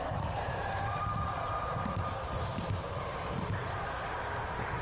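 Repeated thuds of a ball being played and bouncing, roughly one a second, over faint distant chatter.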